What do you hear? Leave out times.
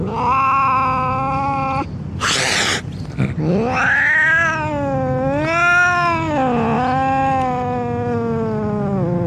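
Two cats in a standoff, caterwauling: long wavering yowls that rise and fall in pitch.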